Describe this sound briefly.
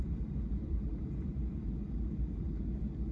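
Cabin noise of a Boeing 737-800 taxiing, heard over the wing: its CFM56-7B jet engines at low taxi power make a steady low rumble with a faint thin whine above it.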